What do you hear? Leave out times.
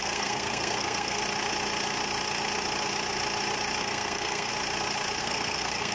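Mitsubishi 4M40 2.8-litre four-cylinder turbo-diesel idling steadily with an even low pulse.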